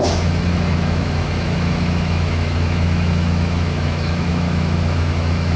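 Steady low mechanical hum with light hiss, with a single sharp click just under half a second in.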